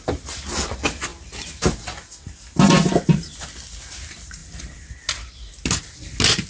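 Scattered soft knocks, pats and rustles of hands working bread dough and setting it out on a cloth. One louder short sound comes about three seconds in.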